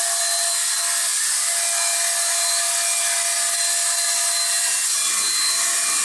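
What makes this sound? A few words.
paint sprayer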